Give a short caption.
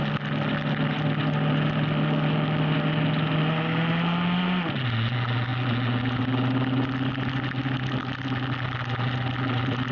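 Motorcycle engine pulling at motorway speed, its pitch slowly rising.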